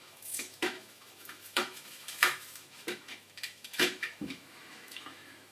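Irregular light clicks and taps of small model parts being handled and set down on the layout.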